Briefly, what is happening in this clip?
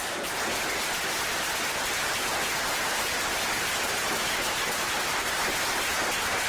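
Audience in a lecture hall applauding, many hands clapping steadily.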